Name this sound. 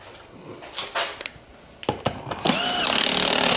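impact driver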